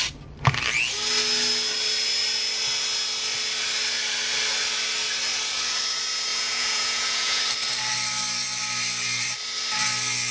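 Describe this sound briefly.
Small metal clicks and scrapes as the rusty steel feeder parts are handled and pried with a metal rod.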